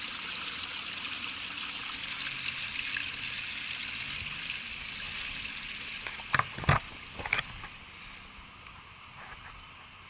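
Small brook babbling and trickling over rocks, fading away about two-thirds of the way through. A few sharp knocks about six and a half seconds in are the loudest moments.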